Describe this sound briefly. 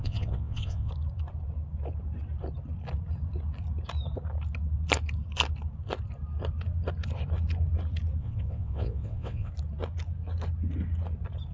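A person chewing and crunching food close to the microphone, with irregular crisp crunches and a few sharper snaps, over a steady low hum.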